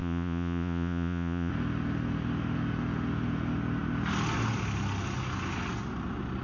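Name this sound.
wood chipper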